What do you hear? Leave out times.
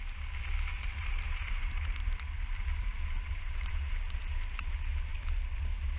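Toyota AE86 Sprinter approaching on a wet road, its engine note rising in pitch and growing louder.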